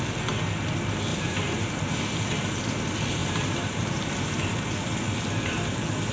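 Ribeye steak frying in butter with garlic and thyme, sizzling steadily as the hot butter is spooned over it.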